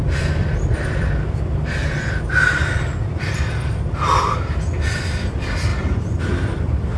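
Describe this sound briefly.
A person breathing hard and fast from exertion during a kettlebell and bodyweight circuit.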